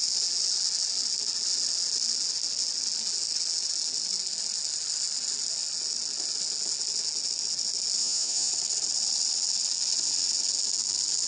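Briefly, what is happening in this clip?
Towerpro MG996R servo, converted to continuous rotation, running on its own with a steady high hiss from its motor and gear train.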